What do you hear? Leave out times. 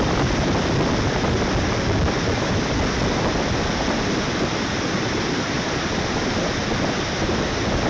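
River rapids rushing.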